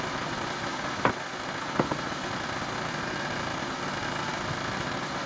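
Portable bandsaw sawmill's engine idling steadily. Two sharp knocks a little over a second and about one and a half seconds in, from sawn boards being handled on the mill bed.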